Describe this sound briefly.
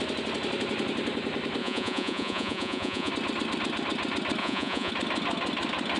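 Air-cooled PDPL Swaraj 14 HP single-cylinder diesel engine driving a generator, running steadily with a rapid, even knocking beat, freshly started.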